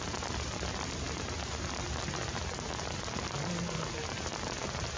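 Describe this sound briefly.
Steady, even patter like rain falling on forest leaves: a dense fine crackle with no let-up.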